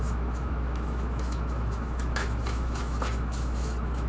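A tarot deck being shuffled by hand: a run of faint soft card flicks and slaps, a couple of them sharper just after the middle, over a low steady hum.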